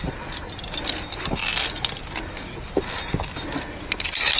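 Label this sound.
carabiner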